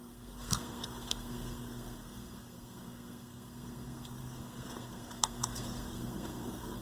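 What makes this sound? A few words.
electrical hum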